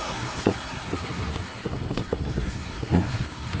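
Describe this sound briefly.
Small waves washing up and draining back over a pebble beach.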